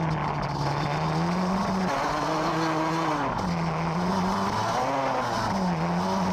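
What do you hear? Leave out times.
Yamaha Banshee ATV's two-stroke twin engine revving up and down again and again as the quad is ridden along a trail.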